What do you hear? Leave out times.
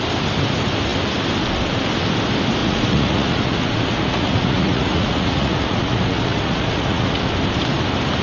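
Steady heavy rain of a summer thunderstorm.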